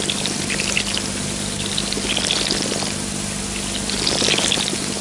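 Water pouring from a garden hose onto plants and soil, splashing that swells every second or two.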